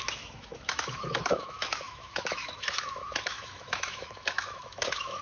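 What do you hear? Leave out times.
Speedball rackets hitting the ball tethered to the central pole in a fast doubles rally.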